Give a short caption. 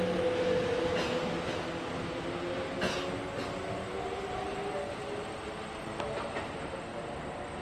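Kintetsu 22000 series electric train pulling away.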